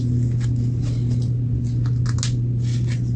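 Printable vinyl being peeled by hand from its backing sheet, making faint scattered crackles and ticks, over a steady low hum.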